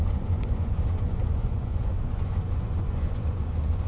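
Car driving, heard from inside the cabin: a steady low rumble of engine and road noise that steps up in level right at the start.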